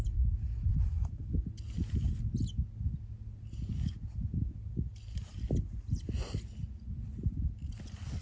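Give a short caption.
Handling noise from a small ice-fishing spinning reel as line is wound in by hand.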